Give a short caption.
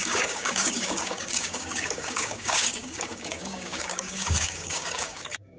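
Hands swishing and lifting chopped leafy greens in a steel bowl of water to wash them.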